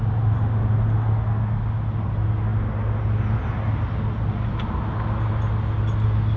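A steady low hum at a moderate level, with one faint click about five seconds in as hands work a nut onto a motorcycle clutch hub.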